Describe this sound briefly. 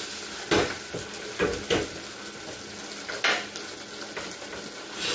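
Ground beef and baked beans sizzling in a frying pan on a gas stove, with several sharp clinks and scrapes of a metal utensil against the pan as they are stirred.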